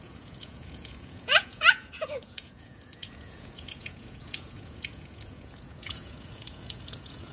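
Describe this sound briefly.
Thin stream of water running from an outdoor wall tap, pattering and splashing onto wet stone and over a mango held under it, with scattered small drips and splashes.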